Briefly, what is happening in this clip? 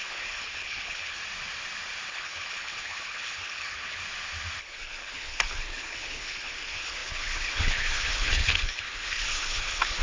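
Whitewater pouring down a steep rock slide on a creek at high flow: a steady, loud rush.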